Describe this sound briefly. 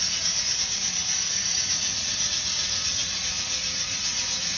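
Belt-driven buzz saw's large circular blade cutting through a split firewood log.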